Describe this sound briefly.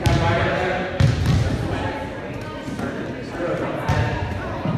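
Volleyballs being set and bounced.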